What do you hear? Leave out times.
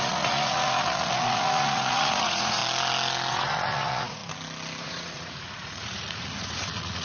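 Lifted pickup trucks' engines revving hard under load as they churn through a mud bog, the pitch climbing and falling with the throttle.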